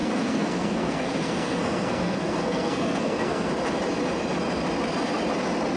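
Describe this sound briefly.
Empty covered hopper cars of a freight grain train rolling past on the track, their wheels on the rails making a steady, unbroken noise.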